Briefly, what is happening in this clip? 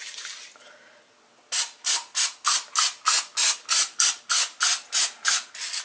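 Aerosol cooking spray being sprayed into a glass baking dish: one short hiss.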